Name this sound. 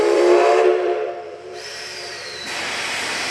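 steam locomotive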